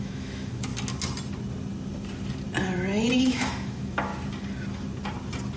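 A metal spatula clicks and scrapes against a metal baking sheet as cookies are lifted off it: a few sharp clicks about a second in and again past the four-second mark. A short vocal sound comes about halfway through, over a low steady hum.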